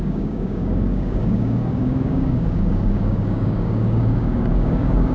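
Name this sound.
car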